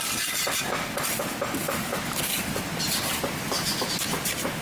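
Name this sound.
knocks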